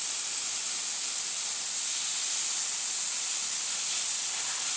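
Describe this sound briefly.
Steady, loud hiss of nitrogen assist gas jetting from a fiber laser cutter's nozzle while it cuts silver.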